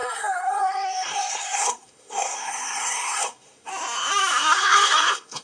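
Baby whinging: three drawn-out, wavering fussy cries in a row, the third the loudest, then a brief one near the end.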